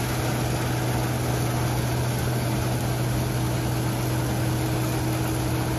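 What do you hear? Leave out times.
Case IH 2388 combine harvester running steadily while cutting wheat: a loud, even engine drone with a constant low hum, with the threshing machinery turning under it.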